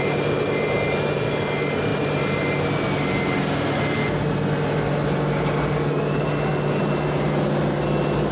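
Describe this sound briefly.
Sound module of a radio-controlled MAN 8x8 tipper truck: simulated diesel engine rising and falling with throttle.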